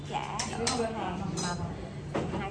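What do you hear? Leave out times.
Spoons and bowls clinking at a dining table: a handful of short, sharp clinks spread through, over background chatter.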